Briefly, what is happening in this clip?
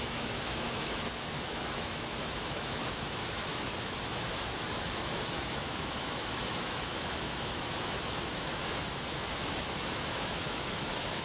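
Steady rushing of a fast, shallow river running over rocks: an even, unbroken wash of water noise.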